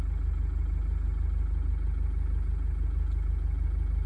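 Light truck's engine idling, heard from inside the cab: a steady low drone with a fast, even pulse.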